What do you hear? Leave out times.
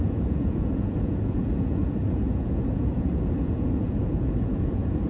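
Steady cabin noise of a JetBlue airliner descending on approach, heard from inside: the engines and rushing air make a constant low rumble with faint steady engine tones above it.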